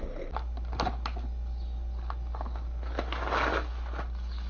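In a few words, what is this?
paper bag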